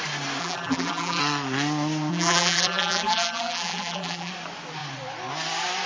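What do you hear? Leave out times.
Rally car engine on a closed special stage, revving hard as it climbs.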